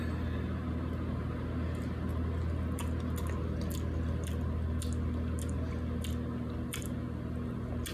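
A person chewing soft, creamy durian flesh close to the microphone: wet squishing with scattered sharp mouth clicks and smacks.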